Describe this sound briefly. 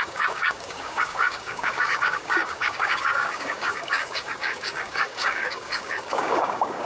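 Ducks quacking in quick runs of short calls.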